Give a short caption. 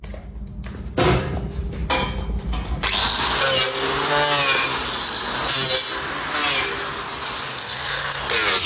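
Angle grinder spinning up and grinding the cut edges of a notched steel I-beam flange.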